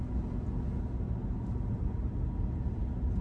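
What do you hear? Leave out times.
A car driving: a steady low engine and road rumble, the engine pitch rising and falling several times.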